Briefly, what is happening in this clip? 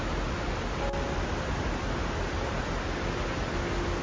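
Steady rush of falling water from a large waterfall, dense and full down into the low end.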